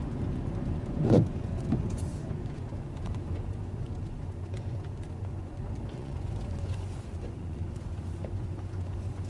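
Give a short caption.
Car driving on a wet road, heard from inside the cabin: steady engine and tyre rumble with road noise from the wet surface. A few thumps break through.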